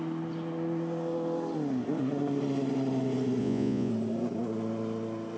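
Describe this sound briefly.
Honda CB400Four inline-four motorcycle with an aftermarket short-pipe exhaust, running on the road.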